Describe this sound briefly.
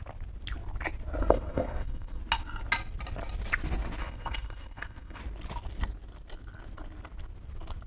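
Metal spoon clinking and scraping in a ceramic bowl as spicy soup broth is spooned up and slurped.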